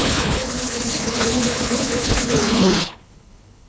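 Insect buzzing in a wavering whine that cuts off suddenly about three seconds in.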